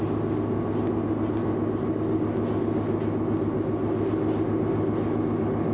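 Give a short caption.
Steady engine drone with a constant low hum, even and unchanging throughout.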